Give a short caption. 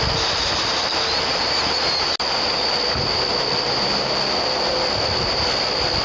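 Summer insects droning steadily in the streamside grass: a continuous high-pitched buzz held on two unbroken tones, with a few faint low knocks underneath.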